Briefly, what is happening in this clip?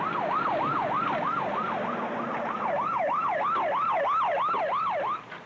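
Emergency-vehicle siren in a fast yelp.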